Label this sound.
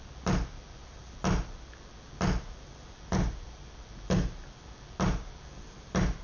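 hand clapping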